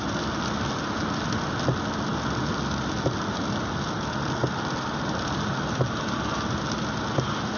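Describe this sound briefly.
Rain on a moving car's roof and windscreen, mixed with tyre noise on the wet road, heard from inside the car.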